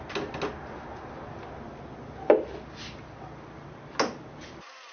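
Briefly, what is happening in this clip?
Irregular light wooden knocks and clicks from hands working along a wooden boat frame of stringers and ribs.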